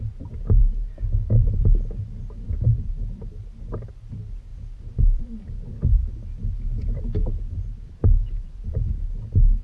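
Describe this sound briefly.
Irregular knocks, bumps and light clicks on a plastic fishing kayak as a spinning rod is reeled in and a small fish is handled aboard, over a low steady rumble.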